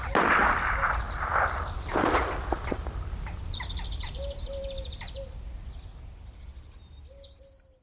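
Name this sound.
rumble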